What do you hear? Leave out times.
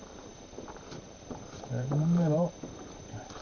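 Plastic window tint film being handled and pressed onto wet glass.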